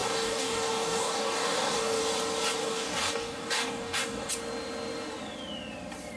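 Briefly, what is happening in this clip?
A vacuum cleaner runs in the background with a steady motor hum while a fixed-blade knife slices through sheets of paper in short, rasping cuts, the factory edge not cutting cleanly.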